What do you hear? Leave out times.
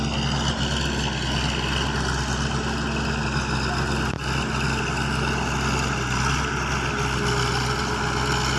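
Kangro crawler tractor's engine running steadily under load as it works a flooded rice paddy.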